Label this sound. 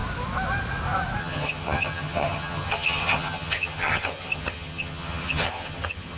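Geiger counter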